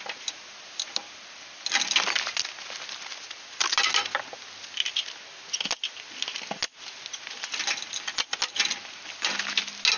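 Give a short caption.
Irregular metallic clinks, jingles and rattles from tools and small hardware being handled, with a few sharper, louder clicks scattered through.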